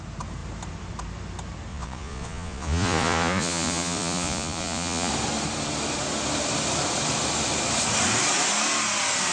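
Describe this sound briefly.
A 1998 Ford Explorer's 4.0 L SOHC V6 is started.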